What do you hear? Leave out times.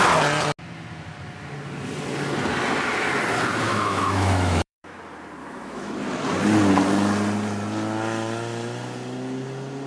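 BMW E46 rally car at full throttle on a special stage: the engine's pitch climbs through each gear and drops at every upshift, with tyre squeal as it slides through corners. The sound comes in several separate runs that cut off suddenly.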